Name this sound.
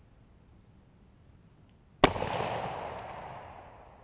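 rifle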